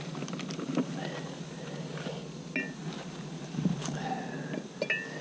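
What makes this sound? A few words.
hive tool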